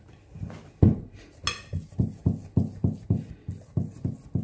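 A hand pressing and patting semolina maamoul dough flat into a glass pie dish: a run of short, dull thumps, about four a second, with one sharper click about one and a half seconds in.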